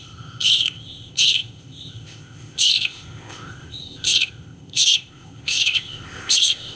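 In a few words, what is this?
budgie chick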